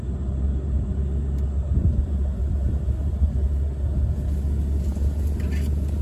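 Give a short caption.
Pickup truck engine and drivetrain heard from inside the cab.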